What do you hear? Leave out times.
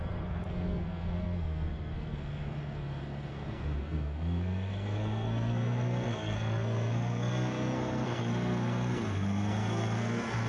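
Toyota Hilux LN167's 5L four-cylinder diesel engine revving up and down repeatedly as the 4x4 ploughs through shallow floodwater, with water splashing and spraying off the wheels.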